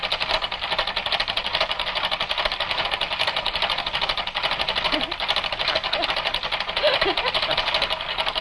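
Film projector running: a rapid, steady mechanical clatter.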